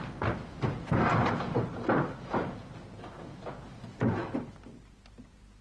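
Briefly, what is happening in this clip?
A few footsteps on a hard floor fade away.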